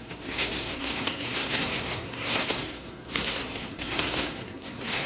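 Printed paper food wrapper crinkling and rustling as it is pulled open by hand, in a run of short, irregular rustles.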